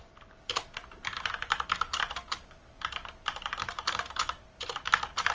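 Typing on a computer keyboard: quick runs of key clicks in about three spells, with short pauses between them.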